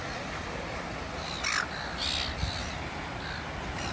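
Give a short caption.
Silver gulls calling: short calls scattered through.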